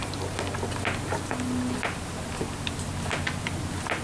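Primer bulb on a Wild Badger 26cc two-stroke leaf blower being pumped with a thumb: a series of faint, soft clicks roughly two a second, with small squeaks on the first presses, drawing fuel into the carburettor before starting.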